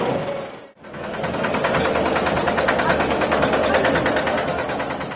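A tractor engine pulling a parade float, running with a fast, even chug. Before it, in the first second, other sound fades out and there is a sharp cut.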